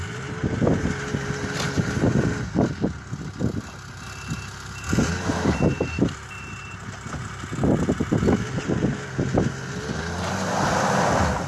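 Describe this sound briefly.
Yamaha snowmobile engine running and revving up in repeated surges, straining under load as it tows a light aircraft stuck in deep snow. Three short runs of evenly spaced high beeps sound over the engine.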